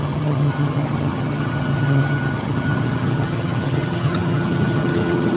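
Electric-driven hydraulic pump of a 1:12 scale RC excavator running: a steady low hum with a thin high whine above it. Its pitch drops a little right at the start, and a couple of faint clicks sound later on.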